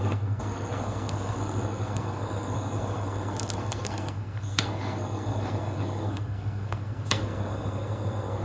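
Handheld gas torch burning as it singes the hair off a whole piglet's skin: a steady low hum with a faint hiss, broken by a few sharp clicks midway and one more later.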